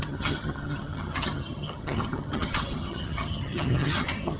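Kitchen knife slicing a raw sweet potato into fry strips, the blade knocking on the cutting board in a series of irregular sharp taps, roughly a dozen.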